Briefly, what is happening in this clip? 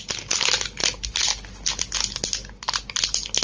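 Foil-lined plastic protein-bar wrapper crinkling and tearing as it is pulled open by hand.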